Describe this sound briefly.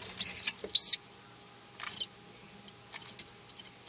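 Mouse squeaking in the grip of a bearded dragon.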